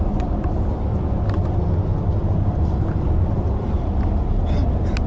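Steady low rumble of road and engine noise inside a moving car's cabin, with a few faint light clicks.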